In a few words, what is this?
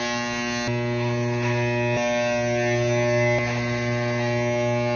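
hair clippers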